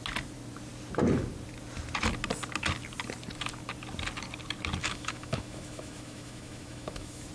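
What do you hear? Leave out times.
Computer keyboard keys clicking in short irregular runs of taps.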